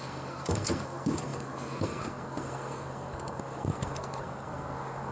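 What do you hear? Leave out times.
A few irregular short knocks and clicks, about six in all, over a steady low hum.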